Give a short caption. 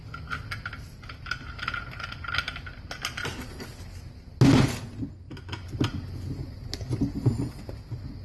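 Steel front clutch drum of a 1955 Oldsmobile Hydra-Matic being worked and jiggled on the splined intermediate shaft: irregular metallic clicks and rattles as the composition plates' teeth are brought into mesh with the gear, with four sharp metal clunks along the way.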